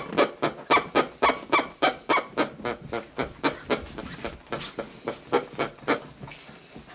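English setter puppy barking in a fast run of short, high barks, about three to four a second, during rough play; the barking stops about six seconds in.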